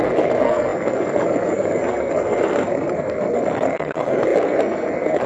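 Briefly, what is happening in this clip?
Steady rushing noise of downhill skiing: wind on the camera's microphone mixed with the scrape of carving skis (Laser SL) on packed snow.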